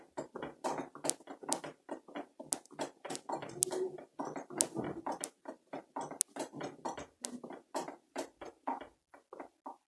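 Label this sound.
accordion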